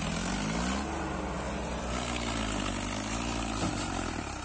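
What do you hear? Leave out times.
Diesel engines of a Mahindra Arjun 555 DI tractor and a JCB 3DX backhoe working hard together, revs rising and falling again and again, as the tractor with its loaded trolley is pushed out of deep mud.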